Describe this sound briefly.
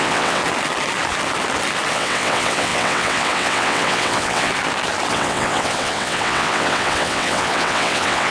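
Steady rain falling on wet pavement: an even hiss of many drops.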